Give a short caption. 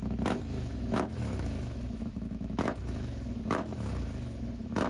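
KTM 890 Adventure's parallel-twin engine running loud through an Arrow exhaust with no dB-killer and the catalytic converter removed. It idles steadily.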